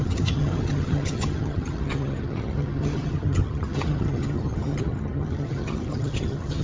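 Close-up chewing and wet mouth sounds of eating, with scattered soft clicks and squishing as fingers mix rice and curry on the plate; one sharper click about three and a half seconds in.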